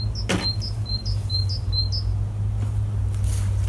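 A small bird calling: a run of about six short, high chirps, roughly two a second, over the first two seconds. A single sharp knock comes about half a second in.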